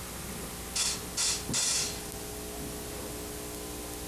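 Steady low hum from idle stage amplifiers, with three short hissing noises in quick succession about a second in, the last one the longest.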